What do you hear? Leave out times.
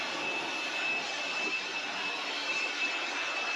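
Handheld leaf blower running steadily, blasting dust out of a round hay baler's workings to keep them from heating up and catching fire.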